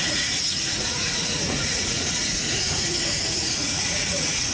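Steam-hauled passenger train pulling out, its coaches rolling past close by with a steady rumble under a constant hiss of steam.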